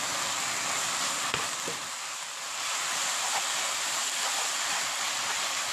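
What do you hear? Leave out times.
Marinated beef and sliced vegetables sizzling as they are stir-fried in a hot wok and turned with a wooden spatula.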